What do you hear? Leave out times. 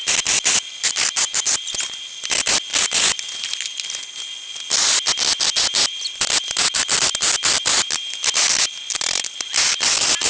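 Arc welder crackling in short bursts, tack weld after tack weld, joining a steel sheet floor pan to a steel tube frame. A faint steady high whine runs underneath.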